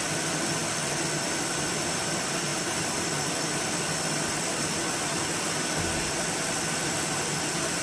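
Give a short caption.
2000-watt air-cooled DenaliWeld Jet handheld laser welder with wire feed running a long continuous seam weld on thin stainless steel: a steady, unbroken hiss with a faint hum in it.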